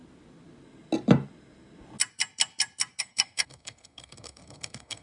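A single dull knock about a second in, then keyboard typing: a fast, even run of sharp key clicks, followed by lighter, more scattered keystrokes.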